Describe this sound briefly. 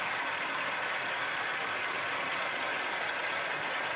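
Metal lathe running under load while a two-wheel clamp-type knurling tool rolls a knurl into a rod spinning in the chuck.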